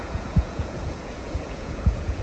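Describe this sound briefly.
Steady rush of whitewater running over rocks in a Class II river rapid, with a few brief low thumps.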